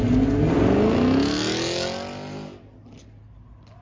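Chevrolet Camaro accelerating hard away from the curb, its engine revving with a steadily rising pitch. The sound falls away sharply after nearly three seconds.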